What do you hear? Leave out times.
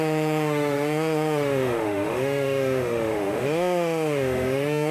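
Echo CS-450 two-stroke chainsaw cutting through an oak log at high revs, its engine pitch dipping and recovering again and again as the chain bites under load.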